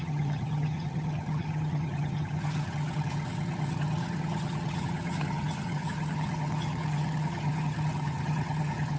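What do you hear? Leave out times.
Miniature railway diesel-outline locomotive's engine running steadily as it pulls away and comes closer.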